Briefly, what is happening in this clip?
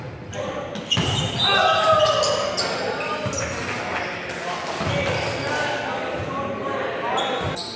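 Volleyball being struck and hitting the floor in a rally: repeated sharp hand-on-ball slaps and thuds, with players' shouted calls, echoing in a gymnasium.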